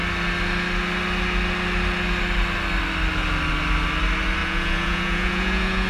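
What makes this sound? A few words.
aircraft engine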